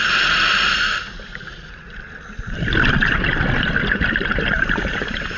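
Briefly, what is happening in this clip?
Scuba breathing heard underwater.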